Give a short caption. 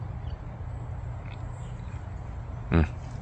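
A low, steady background rumble.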